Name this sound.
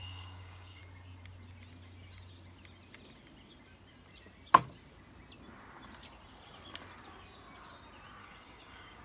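flintlock pistol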